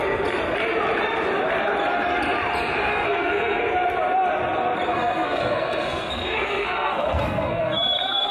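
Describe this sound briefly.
A handball bouncing on a wooden sports-hall floor during play, mixed with voices across the hall.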